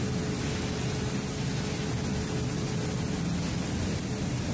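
Steady, loud rushing noise like a shop fan or ventilation, with a faint steady hum underneath that fades out about three and a half seconds in.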